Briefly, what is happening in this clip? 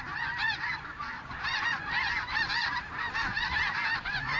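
A large flock of snow geese calling overhead: a dense, unbroken chorus of overlapping high honks and yelps.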